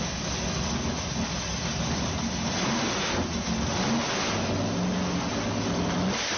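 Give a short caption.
Chrome Hemi V8 on an engine run stand, running loud and steady through open headers.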